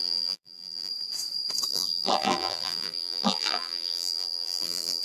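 Steady high-pitched insect drone, with a brief dropout about half a second in. Two sharp knocks come about two and a half seconds in, and a softer one a second later, as the heavy log is shifted onto the steel pallet jack.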